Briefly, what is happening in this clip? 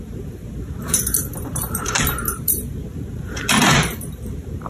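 Metal tags on a dog's collar jingling in about six short bursts as the dog moves and noses at the floor.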